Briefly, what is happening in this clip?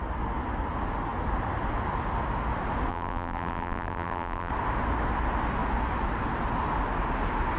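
Steady city road traffic.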